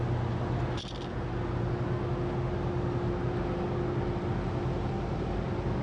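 Steady low drone of the lake freighter Mesabi Miner's engines as the ship passes close by, under a constant rush of noise, with a short click about a second in.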